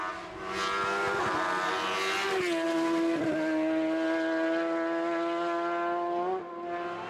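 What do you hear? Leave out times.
Hill-climb race car's engine at full throttle through corners.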